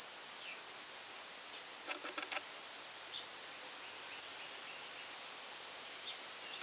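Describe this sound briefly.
A steady, high-pitched insect chorus that never lets up, with a few faint short bird chips over it and about five brief rattling bursts spread through.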